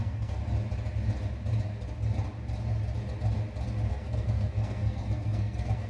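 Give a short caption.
1961 Chevrolet Bel Air's 348 V8, with aluminum 409 heads and dual four-barrel carburetors, idling steadily.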